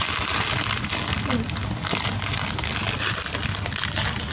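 Plastic snack packet crinkling and crackling as it is handled in the hands, with a sharp crackle about four seconds in.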